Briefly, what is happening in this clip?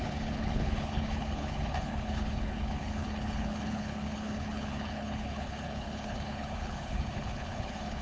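Mahindra Yuvo 575 DI tractor's four-cylinder diesel engine running steadily under load, pulling a loaded trolley up a dirt ramp.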